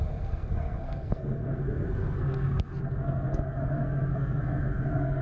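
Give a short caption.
Ship's engines running under way, heard through the hull as a steady low rumble and hum. Two sharp knocks.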